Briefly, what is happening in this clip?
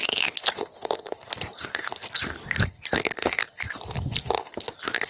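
Close-up crunching and chewing of broken fired-clay pot pieces: many sharp, brittle cracks as the shards are bitten and ground between the teeth, with a few dull low thumps.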